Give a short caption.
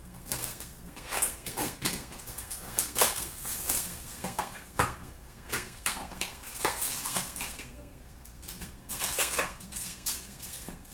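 Crackling and rustling of a cardboard hobby box of hockey trading cards being opened, its wrapped packs pulled out and one torn open, with cards handled.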